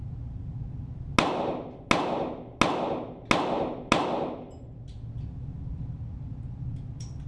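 Five .22 Walther GSP target-pistol shots fired in quick, even succession, about two-thirds of a second apart, each followed by an echoing tail.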